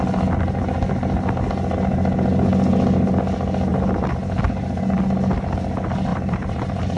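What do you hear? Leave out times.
Cat C15 inline-six diesel in a semi tractor running loud through straight-piped twin stacks, holding a steady pull.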